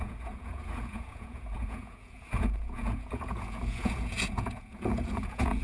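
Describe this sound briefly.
Water rushing and slapping against the hull of a small sailing dinghy under way, with wind buffeting the microphone and irregular knocks from the boat.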